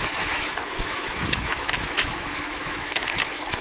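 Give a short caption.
Fishing boat under way in rough sea: waves and spray splashing against the hull with many sharp crackles, over the steady running of the boat's engine.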